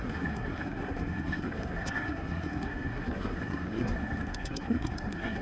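Boat's outboard motor running steadily at slow trolling speed, a low hum with a thin steady whine over it, cutting in abruptly at the start.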